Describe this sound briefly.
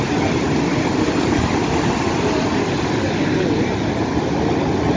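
Ocean surf breaking and washing up the beach, a steady rushing noise.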